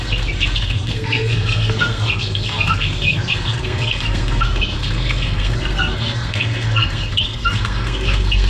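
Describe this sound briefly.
Poultry-yard background: many birds chirping rapidly, with chickens clucking and a steady low hum underneath.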